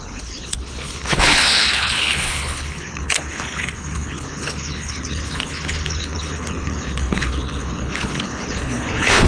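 Rod, reel and line handling from a kayak while a topwater frog lure is twitched across the water: a couple of sharp clicks and a brief rustle over a low steady rumble. Near the end a sudden loud burst of noise as a bass strikes the frog and the hook is set.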